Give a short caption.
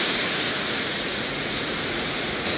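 Three small RC-type jet turbines on a go-kart run flat out on diesel as a heavy, steady roar.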